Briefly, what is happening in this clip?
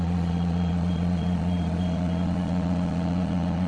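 An old bus's engine idling steadily just after a start-up while it builds air pressure.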